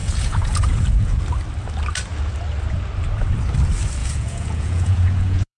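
Steady low rumble of wind buffeting the camera microphone over river water, with one sharp click about two seconds in. The sound cuts out briefly just before the end.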